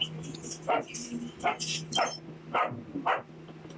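A dog barking: about five short barks, a little over half a second apart.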